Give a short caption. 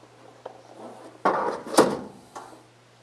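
The front emergency-slot door of a voting machine's ballot box cabinet being handled while the ADA accessory kit is pushed into the slot.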